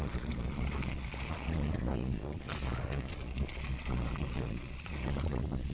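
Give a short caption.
Enduro mountain bike riding fast down a dirt trail: wind rushing over the camera's microphone and the rumble of tyres on dirt, with frequent knocks and rattles from the bike over bumps.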